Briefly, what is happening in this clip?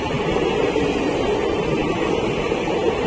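Passenger train coaches passing close by at speed: a steady rumble of steel wheels on the rails.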